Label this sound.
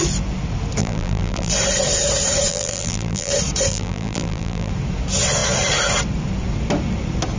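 aerosol spray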